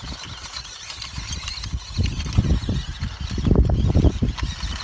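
A WPL C24-1 1/16-scale RC truck crawling over rocks and rubble, its standard electric motor and gearbox giving a steady high whine. From about two seconds in, low thumps and rumbles come in and are the loudest sound.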